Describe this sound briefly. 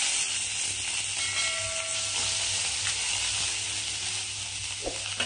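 Curry leaves, green chillies and ginger sizzling in hot ghee in a kadai with the tempering spices, the sizzle slowly dying down as they are stirred.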